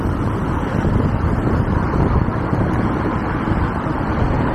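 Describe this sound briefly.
Steady rushing wind on the microphone of a camera riding on a moving bicycle, mixed with the running of car traffic on a busy multi-lane road.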